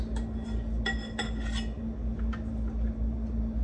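Kitchen knife slicing a tomato on a plastic cutting board, the blade tapping the board several times at an irregular pace, a couple of taps with a brief ring. A steady low hum runs underneath.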